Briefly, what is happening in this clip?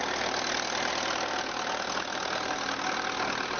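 Vintage tractor engine running steadily while towing a reaper-binder, with the binder's cutter and mechanism clattering over it. The sound grows steadily louder.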